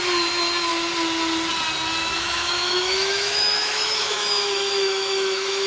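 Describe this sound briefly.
Handheld rotary buffer spinning an abrasive bit against the rubber inner liner of a car tyre: a steady high whine whose pitch sags and recovers slightly as the bit is pressed in. It is buffing the liner around the cut to roughen it for a vulcanized patch.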